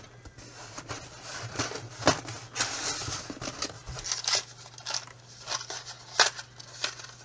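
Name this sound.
packaging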